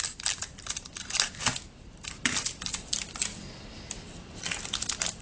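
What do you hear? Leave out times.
Foil wrapper of a small Oreo biscuit packet crinkling in the hands while it is snipped open with scissors: a dense run of sharp crackles broken by two short lulls.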